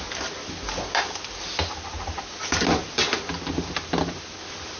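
A few sharp plastic clacks and taps as the hinged clear plate of a Stampin' Up! Stamparatus stamping platform is brought down onto the card and lifted away again, the loudest right at the start and about three seconds in.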